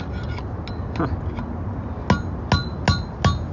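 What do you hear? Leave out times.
Hammer striking a screwdriver used as a drift to knock the inner bearing and seal out of a Dexter trailer axle's wheel hub.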